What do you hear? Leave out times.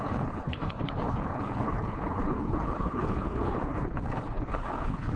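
Honda CBR150R's single-cylinder four-stroke engine running steadily as the motorcycle is ridden along a rough dirt track.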